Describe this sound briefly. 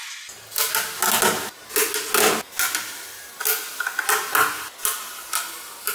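Small magnetic balls clicking sharply as they snap onto a magnetic-ball model.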